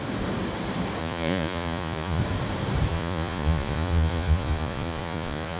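Steady rushing background noise, like wind or fans, with a few soft low thumps.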